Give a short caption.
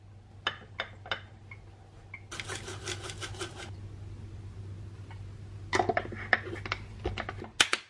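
Glass lunch-box packing: a few light clicks and knocks.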